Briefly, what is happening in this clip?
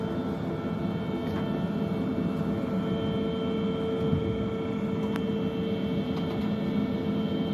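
Steady drone of shipboard machinery: a low rumble with a strong constant hum and several higher steady tones, unchanging throughout.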